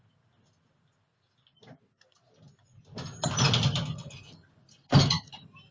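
Konstal 105Na tram's doors working at a stop: a rattling clatter about three seconds in, then a single sharp bang a second and a half later.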